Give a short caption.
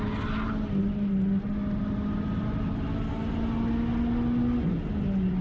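Renault Clio III RS 197's 2.0-litre four-cylinder engine, heard from inside the cabin, running hard at fairly steady revs.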